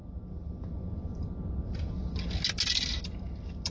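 Plastic blender bottle handled after a drink: a quick cluster of clicks and light rattles in the second half, over a steady low rumble in the car cabin.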